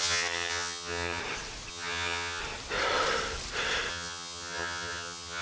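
A man breathing hard, with a soft breath about once a second.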